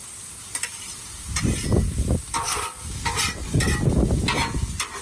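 Steel spatulas scraping across a 36-inch Blackstone flat-top griddle as diced corn, bell pepper and onion are tossed, over a steady sizzle. Quiet at first, then the scraping strokes come repeatedly from about a second in.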